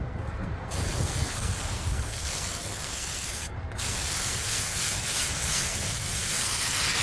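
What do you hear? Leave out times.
Compressed-air spray gun hissing steadily as it sprays contact adhesive, cut off briefly several times when the trigger is let go.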